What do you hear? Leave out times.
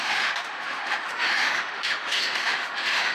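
Many marbles rolling and clattering through a plastic Galt marble run's tracks and funnels.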